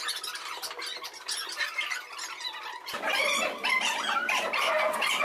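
Classroom bustle of pupils moving into groups: scattered chatter, shuffling and small knocks, sounding thin with the low end missing. The voices grow louder near the end.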